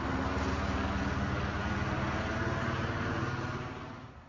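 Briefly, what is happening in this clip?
Helicopter flying overhead.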